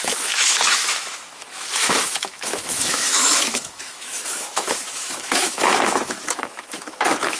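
A cardboard shipping box being opened and handled: irregular rustles, scrapes and knocks of cardboard as the boxed airsoft gun is pulled out, with one sharper knock about two seconds in.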